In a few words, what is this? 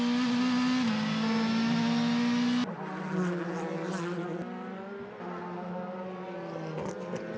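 race car engine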